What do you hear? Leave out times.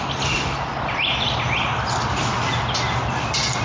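Outdoor background noise, a steady hiss over a low hum, with a few faint bird chirps and several soft clicks.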